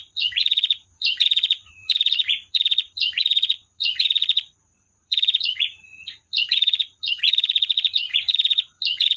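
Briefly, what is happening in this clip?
Female prinia (prenjak) calling with its rapid, buzzing 'tir' trills, given in short repeated bursts.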